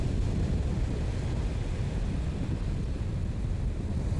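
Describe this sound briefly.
Wind buffeting the microphone over the steady wash of surf breaking on the beach.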